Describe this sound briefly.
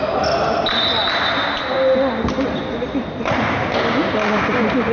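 A basketball bouncing on a wooden court, sharp knocks at irregular intervals, with voices of players and spectators in the sports hall around it.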